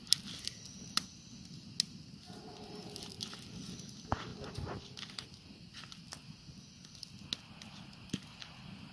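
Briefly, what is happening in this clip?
Wood campfire crackling in a steel fire ring: scattered sharp pops and snaps.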